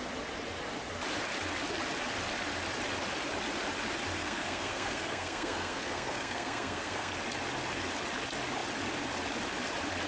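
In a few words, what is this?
stream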